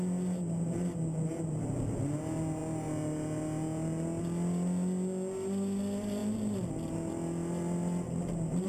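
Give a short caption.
Hyundai Accent GT rally car's engine heard from inside the cabin, revving hard and running up and down through the gears. The pitch climbs and falls over and over, with sharp dips at the gear changes and lifts for corners.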